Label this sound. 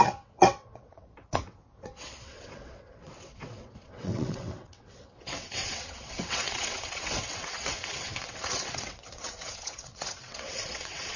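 packaging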